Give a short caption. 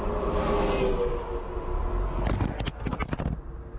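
Inside a car: the engine runs with a steady low rumble while traffic goes by on the road outside.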